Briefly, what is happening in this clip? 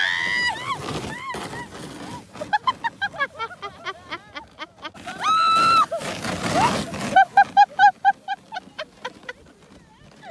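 Children shouting and squealing while sledding on snow.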